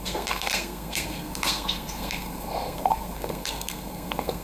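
Close-miked biting into a chocolate-glazed curd cheese bar with condensed-milk filling, then chewing it with scattered sharp, wet mouth clicks.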